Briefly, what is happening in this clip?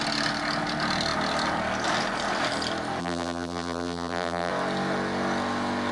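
Excavator-mounted hydraulic vibratory pile hammer running loud and steady over the excavator's engine.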